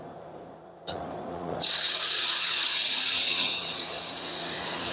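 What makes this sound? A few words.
electric ratchet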